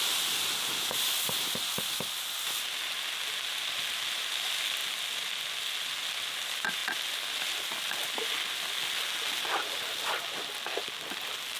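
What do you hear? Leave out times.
Water sloshing and gushing.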